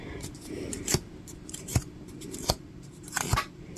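A few faint, crisp clicks and rustles of stiff die-cut cardstock being handled and bent into shape by hand.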